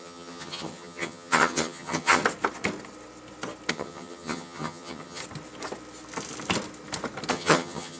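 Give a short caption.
Handling noise around an unplugged aquarium hang-on-back filter: irregular plastic clicks, knocks and rustles.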